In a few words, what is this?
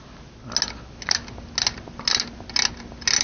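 ratchet wrench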